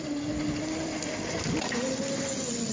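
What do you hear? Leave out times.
Motor whine of a 300-watt Cruzin Cooler motorized ride-on cooler fitted with a performance kit, driving up and past fast.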